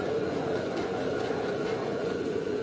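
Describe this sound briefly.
Commercial gas wok burner roaring steadily under a wok while the food in it sizzles as it is stir-fried.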